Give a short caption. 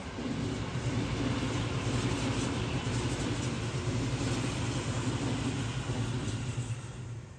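Tobu 10000-series electric commuter train passing close by at speed: wheels rumbling on the rails under a steady low motor hum.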